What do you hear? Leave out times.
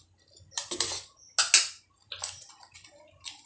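Eating sounds.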